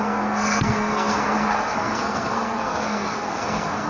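Steady outdoor background noise with a faint low hum, and a single sharp knock a little under a second in.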